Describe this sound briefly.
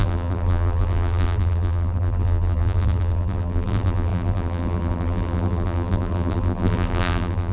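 Delivery step van heard from inside its cab while driving: a loud, steady engine drone and road noise, the low pitch shifting a few times, with an occasional sharp rattle or knock from the van's body.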